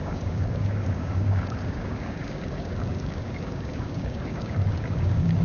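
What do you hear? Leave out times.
Deep low rumbling and bumping of a glacier on the Greenland ice sheet moving, picked up through geophones.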